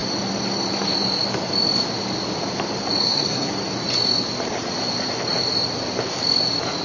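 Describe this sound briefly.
Insects, crickets by their sound, chirring in a steady, high-pitched, slightly pulsing chorus, with a faint low hum underneath and a few soft clicks.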